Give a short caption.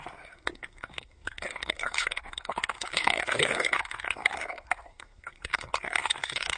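Water gurgling and bubbling heard underwater.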